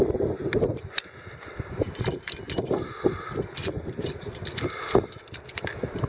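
Aluminium climbing carabiners clinking and jangling against each other and on a sling as they are clipped and handled at a slung rock horn: a scatter of short metallic clicks. Wind buffets the microphone at the start.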